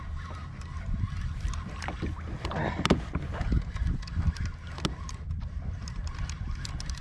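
Small ocean waves lapping and splashing against a kayak's hull close to the microphone, with wind rumbling on the mic and scattered light knocks.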